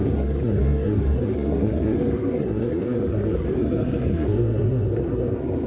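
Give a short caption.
Car engine and road noise heard from inside the cabin: a steady low rumble.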